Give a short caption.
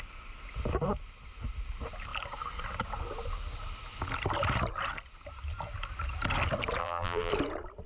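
River water rushing and splashing close to the microphone, with a heavy low rumble and scattered knocks and clicks throughout.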